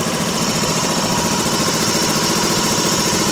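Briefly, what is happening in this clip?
Small gasoline engine of a motorized bumper boat running steadily and loudly close by.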